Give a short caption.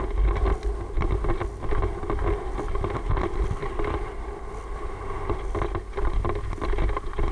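Bicycle riding over a dirt pump track heard through a mounted action camera: wind rumbling on the microphone, with frequent knocks and rattles as the bike goes over the bumps, and a steady hum underneath.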